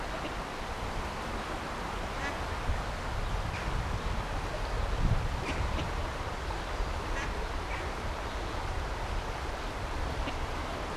swoosh of a gentle waterfall, ducks swimming around, upset tern on one of the roof, traffic noise from the main street nearby